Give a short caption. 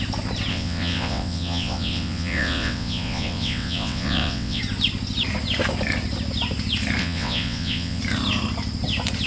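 Chickens clucking and peeping.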